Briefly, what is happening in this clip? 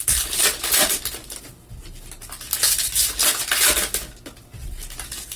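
Foil wrappers of Topps Allen & Ginter Chrome baseball card packs being torn open and crinkled, one pack after another.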